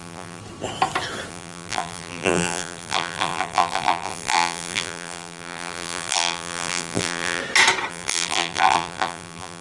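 Metal clinks and taps as hand tools and the oil pump pickup tube knock against the cast-iron engine block while the pickup is worked into the pump: a scatter of sharp clicks, a few louder ones ringing briefly.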